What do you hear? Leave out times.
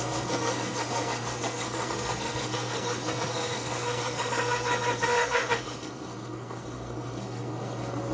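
Busy Bee B324 benchtop bandsaw switched on and running with a steady hum, noisy from bearings that need replacing.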